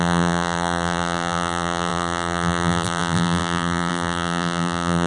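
Chorus of periodical cicadas: a steady, unbroken drone of many insects calling at once.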